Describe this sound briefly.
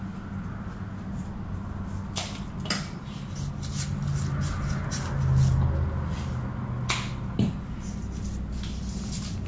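Foliage being handled in a floral arrangement: leaves rustling, with about half a dozen sharp clicks or snaps from the stems.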